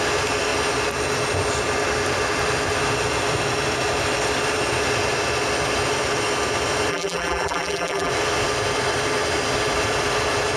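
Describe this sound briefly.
Bombardier CRJ-200's General Electric CF34 turbofans heard from inside the cabin: a steady engine whine over a constant rush of cabin noise.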